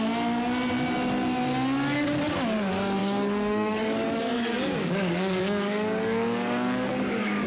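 Race car engine running at full throttle, its pitch climbing steadily and dropping sharply at each upshift, twice, as it accelerates down the track.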